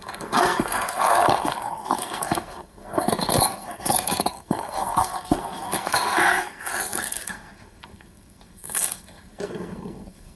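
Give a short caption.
Hands handling and opening a soft plastic squishy toy.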